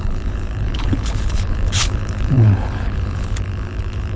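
Steady low wind rumble on the microphone, with a few light clicks and a short scrape about one and a half seconds in as a plastic ice-fishing tip-up is handled and set over the hole. A brief falling low sound comes just before the middle.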